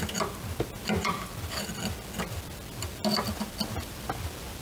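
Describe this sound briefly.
Flat screwdriver scraping and clicking against a steel brake-line retaining clip on a rusty rear axle beam as the clip is pried back, in scattered light clicks.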